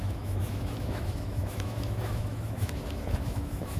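Footsteps of sneakers on asphalt at an unhurried walking pace, about two steps a second, over a steady low hum.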